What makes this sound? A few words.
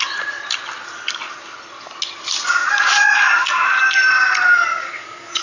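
rooster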